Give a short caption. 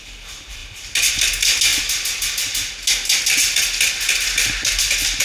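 Airsoft guns firing in rapid strings in a close-quarters game.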